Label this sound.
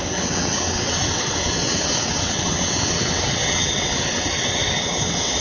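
welding arc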